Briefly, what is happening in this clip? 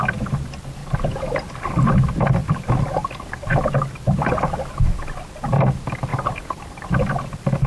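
Kayak being paddled: irregular splashes and drips as the paddle blades dip into the water.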